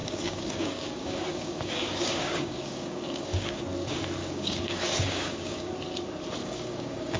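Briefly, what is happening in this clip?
Silicone spatula scraping, folding and pressing crumbly cocoa cookie dough against a glass mixing bowl in irregular strokes.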